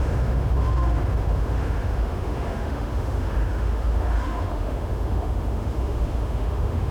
Sint-Jans-Molenbeek, Belgium - Verheyden walk3 quiet corner opposite ChiShaSahara bar
At this point in the corner of 2 walls the sounds of the busy Weststation are no longer distinguishable from the general Brussels background. Here the soundscape is quiet, only a few passing cars and a crow circling.
Anderlecht, Belgium, October 2016